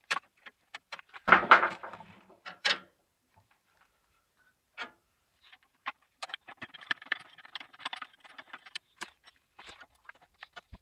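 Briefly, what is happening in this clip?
Hand tools clicking and scraping on a tractor's diesel injection pump: a screwdriver scratching a timing mark on the pump body and a spanner on the fuel-line union nuts. The metal clinks are scattered.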